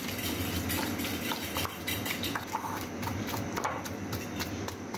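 Wooden masher pounding boiled potatoes in a glass bowl, making repeated irregular knocks of wood against the glass over a steady low hum.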